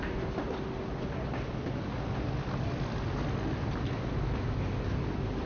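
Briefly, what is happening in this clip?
Train running past with a steady low rumble.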